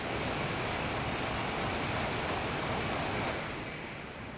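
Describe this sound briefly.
Coupled E2 and E3 Shinkansen trains passing through a station at very high speed without stopping. A rising hum grows as the train nears.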